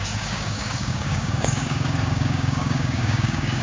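A motor vehicle engine running with a low, steady hum that is strongest through the middle, over a constant hiss of outdoor background noise.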